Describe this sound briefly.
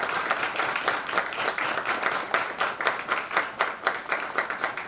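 Audience applauding in a hall: many people clapping together.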